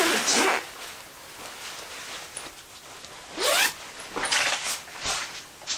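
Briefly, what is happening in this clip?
Zip on a Snugpak Special Forces bivvy bag being run in several short pulls, each with a rising and falling pitch.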